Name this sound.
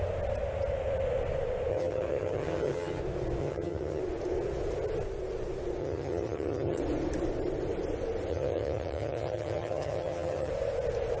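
rain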